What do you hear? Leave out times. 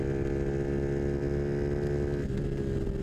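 Bored-up Yamaha Jupiter MX (177 cc, 62 mm piston) single-cylinder four-stroke engine running under way.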